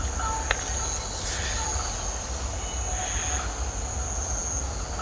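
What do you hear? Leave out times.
Crickets trilling in a thin, steady, high tone, with a low, even rumble underneath.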